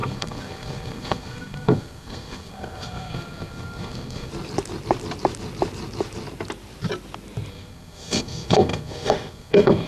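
Kitchen handling sounds while food is prepared: scattered knocks and taps, with a louder cluster of knocks about eight and a half to nine and a half seconds in, over a steady low background hum.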